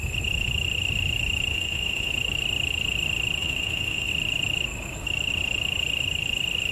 桃米里, Puli Township, Taiwan - Insects sounds
Insects sounds, In the bamboo forest edge
Zoom H2n MS+XY